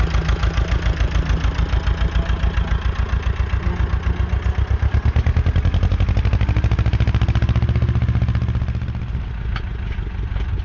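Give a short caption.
Ursus C-330 tractor's two-cylinder diesel engine running under load while pulling field implements, with a fast, even firing beat. Its pitch and loudness shift several times along the way.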